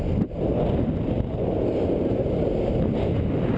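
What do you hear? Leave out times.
Rushing wind buffeting the camera's microphone during a paraglider flight.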